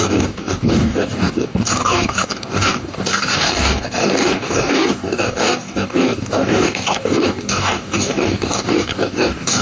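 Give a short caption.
Close-up chewing of crushed purple ice: a dense run of crisp, crackly crunches, mouthful after mouthful.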